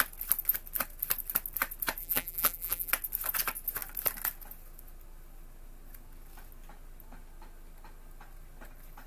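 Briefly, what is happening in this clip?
A deck of tarot cards being shuffled by hand.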